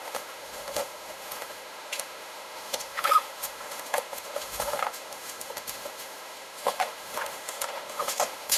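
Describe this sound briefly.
Fabric being fitted onto the wooden rollers of a cross-stitch scroll frame: scattered light taps, clicks and rustles as the wooden bars are handled on a cutting mat.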